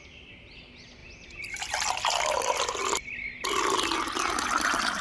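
Liquid being poured into a vessel twice, each pour a splashing trickle lasting about a second and a half, with a short break between them.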